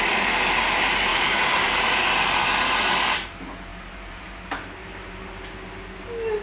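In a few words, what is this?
steam wand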